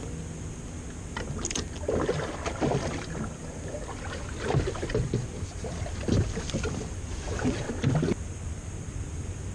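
Knocks and clatters of fishing gear handled against a small skiff's bench and hull: a sharp click about two seconds in, a scatter of thumps through the middle, and a loud knock near the end.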